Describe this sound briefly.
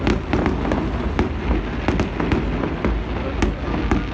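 Fireworks display going off.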